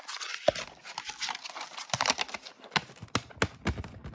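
Handling noise on the recording device: rustling and an irregular series of knocks and bumps as it is moved around and handled, the knocks coming thicker in the second half.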